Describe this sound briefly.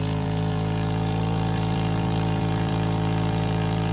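Polaris RZR Turbo engine held at high revs in a burnout, its rear tires spinning and smoking in place.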